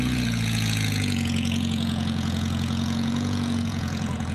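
Porsche 356B Carrera Abarth GTL's four-cam flat-four engine running at low revs as the car pulls slowly away, a steady low note that drops a little in pitch about a second in.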